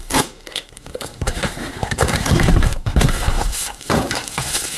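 Cardboard mailer box being opened and handled: irregular rustling, scraping and tearing of cardboard, with a cluster of heavier knocks about halfway through.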